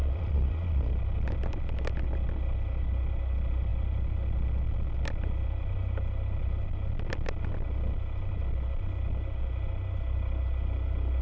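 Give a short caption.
Rotax 912 ULS flat-four engine and propeller of an Aeroprakt A22LS Foxbat ultralight running steadily at low power, heard from inside the cockpit.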